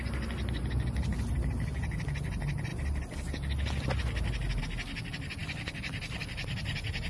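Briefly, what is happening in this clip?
Pug panting fast and steadily, short quick breaths one after another.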